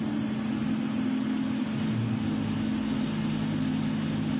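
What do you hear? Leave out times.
TIG welding arc fusion-welding the seams of a steel billet stack with no filler: a steady hiss and buzz over a constant hum.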